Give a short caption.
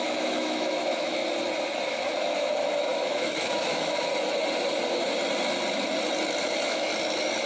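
DC Avanti sports car's engine running in city street traffic.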